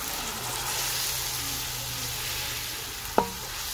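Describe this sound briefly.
Soaked whole brown lentils sizzling as they fry in oil and onion-tomato masala in an aluminium pot, stirred with a wooden spatula.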